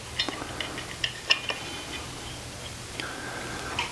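Allen key turning the cap screw on a jigsaw's steel base plate as the plate is locked back at 90 degrees: a handful of small metallic clicks and ticks in the first two seconds, then little more than a low hum.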